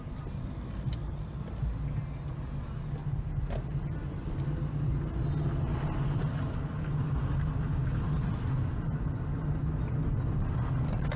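A car's engine and road noise heard from inside the cabin as it drives: a loud, steady low rumble. It starts after a brief gap, and there is a single sharp click about eleven seconds in.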